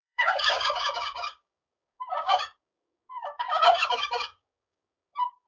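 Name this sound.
turkey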